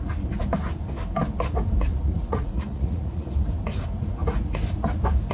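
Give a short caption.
Minced garlic frying in hot oil in a nonstick pan: an irregular crackle of pops and ticks.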